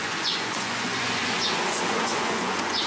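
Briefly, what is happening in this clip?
Small Jack Russell–Shih Tzu cross dog eating raw fish: irregular wet chewing clicks and smacks.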